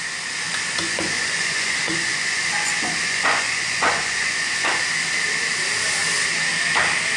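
A steady hiss, with light knocks and taps at irregular moments, the strongest a little under three and a half seconds in and again about half a second later.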